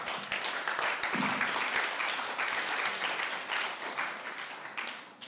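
Audience applauding. The clapping starts suddenly, stays full and steady for several seconds, then thins out and fades near the end.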